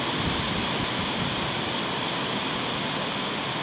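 Steady outdoor background noise, an even hiss with no distinct events.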